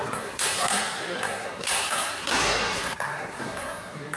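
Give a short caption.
Table tennis ball clicking back and forth off the rackets and bouncing on the table during rallies.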